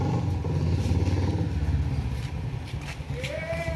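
Royal Enfield single-cylinder motorcycle engine running as the bike rides slowly up, with an even low pulsing beat that eases off after about two seconds. A brief rising-and-falling shout comes near the end.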